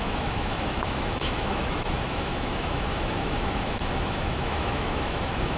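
Five sharp clicks at irregular intervals over a steady faint hiss, the last about three and a half seconds in.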